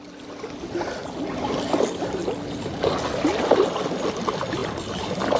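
Water splashing and sloshing against the rocks of a riverbank, irregular and choppy, as a big hooked blue catfish thrashes at the surface close in.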